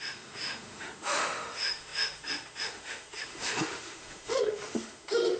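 A person sobbing in short, breathy gasps and whimpers, with a few short voiced sobs near the end.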